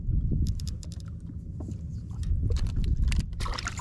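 Low wind rumble on the microphone, with scattered sharp clicks and knocks throughout.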